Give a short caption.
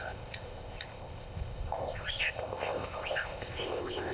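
Bushveld ambience.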